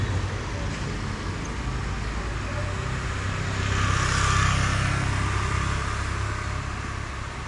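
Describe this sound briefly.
Road traffic going by: a steady engine hum.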